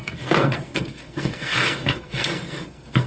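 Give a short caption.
Utility knife drawn repeatedly along a metal square, scoring and cutting a flattened plastic windshield-washer jug. Irregular scraping strokes, with sharp ticks as the blade and square shift on the plastic.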